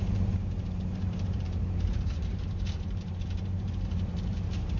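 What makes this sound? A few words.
vehicle interior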